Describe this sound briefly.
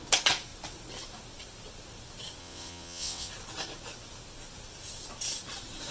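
Small scissors snipping through paper, cutting out a paper figure: short irregular snips scattered throughout.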